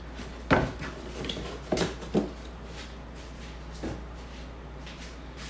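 A few separate knocks and taps as metal clamp parts and a cardboard box are handled and set down. The loudest knock comes about a second in, with others around two seconds and four seconds in, over a steady low hum.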